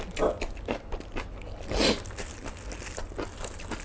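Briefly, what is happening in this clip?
Close-miked chewing and biting of crunchy fresh napa cabbage kimchi and rice, with repeated sharp crunches and mouth clicks.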